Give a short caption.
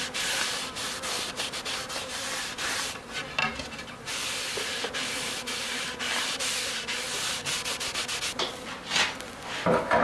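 A hand rubs a grey pad over a carved hackberry wood bow limb, smoothing the wood.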